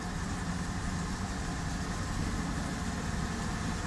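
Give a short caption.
Leyland PD2 double-decker bus's diesel engine running steadily as the bus drives, heard from inside the lower saloon, with a steady low drone and body and road noise.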